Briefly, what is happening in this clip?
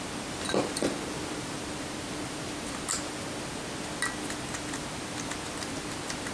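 A young magpie's beak pecking at a ceramic dish of mealworms.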